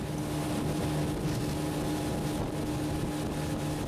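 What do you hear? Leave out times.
Outboard motor of a small aluminium boat running at speed.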